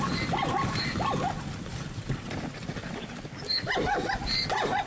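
Zebra barking calls: a quick run of short yelping barks, each rising and falling in pitch, then a lull and a second run about four seconds in.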